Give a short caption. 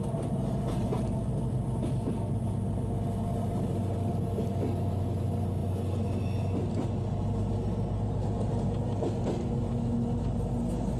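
Steady low rumble of a passenger train running along the track, heard from inside the carriage, with scattered clicks from the wheels and rails.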